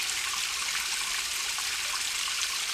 Lavoir Saint Léonard à Honfleur (Calvados)
18 February, 18:10